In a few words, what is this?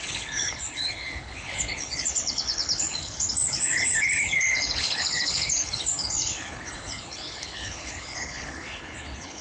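songbird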